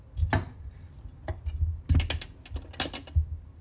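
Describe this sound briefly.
Chef's knife dicing raw potatoes on an end-grain wooden cutting board.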